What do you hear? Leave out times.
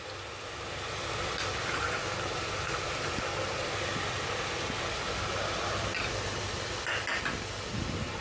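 Onion, garlic and cumin paste with chilli powder and turmeric sizzling steadily in hot oil in a nonstick kadai. A few sharp clicks of a spoon against the pan or bowl as the spices are stirred in.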